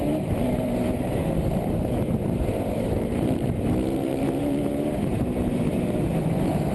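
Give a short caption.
Motocross bike engine heard from the rider's helmet, revving up in repeated rising sweeps and dropping back at each gear change or corner. Heavy wind rush on the microphone underneath.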